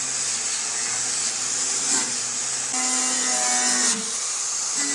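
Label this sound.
power tool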